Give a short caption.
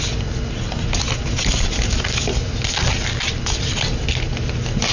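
Paper and card packaging inserts rustling and sliding as they are handled and lifted out of a cardboard box, with scattered light taps and clicks.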